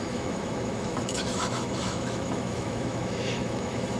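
Steady background hiss of room noise, with a few faint light scratches.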